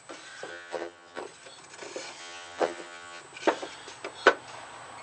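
A wooden block knocking and scraping against the steel deck and blade of a Snapper riding mower as it is wedged in front of the blade, with about half a dozen sharp knocks.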